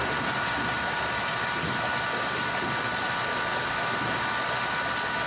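Steady background hiss with a faint high whine, and two faint clicks about a second and a half to one and a half seconds in.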